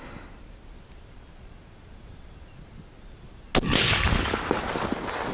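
A single shot from a Remington 700 VLS bolt-action rifle in .308 Winchester. A sharp crack comes about three and a half seconds in, followed by a rolling echo that fades over about two seconds, with a few light clicks in the tail.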